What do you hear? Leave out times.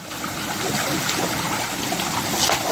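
Large knife cutting an onion on a wooden chopping board.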